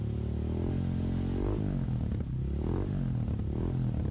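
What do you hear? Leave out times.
Honda CRF150L's single-cylinder four-stroke engine, stock, running through a Norifumi Rocket 4 titanium aftermarket exhaust.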